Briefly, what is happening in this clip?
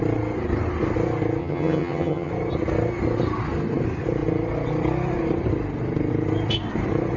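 Single-cylinder engine of a modified Bajaj Pulsar 150 running under way in traffic, its pitch rising and falling with the throttle, recorded through an action camera's built-in microphone with road and wind noise.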